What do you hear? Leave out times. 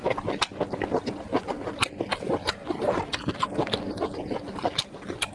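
Close-miked eating of soft, saucy braised food: wet chewing and biting with many small mouth clicks.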